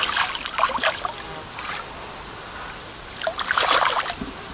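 A small brown trout thrashing at the water's surface as it is brought to the net, splashing in two short bouts, the second about three and a half seconds in.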